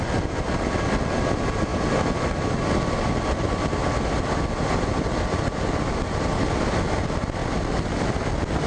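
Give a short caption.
Bass boat running at speed over choppy water: a steady rush of wind on the microphone mixed with outboard engine and hull noise, with a faint steady whine above it.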